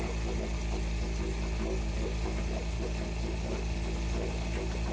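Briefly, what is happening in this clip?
Two-stroke OMC outboard motor with a pressure fuel system, just started.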